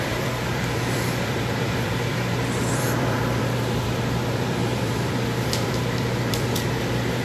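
A steady low machine hum over an even hiss, with a few light ticks about five to six and a half seconds in.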